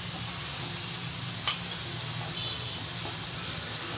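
Sugar and a little water sizzling and bubbling in a hot non-stick frying pan, the first stage of making caramel. A single light tap sounds about one and a half seconds in.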